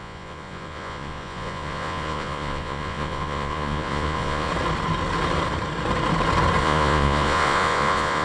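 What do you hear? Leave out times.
Motorcycle underway, its engine running under a steady rush of wind.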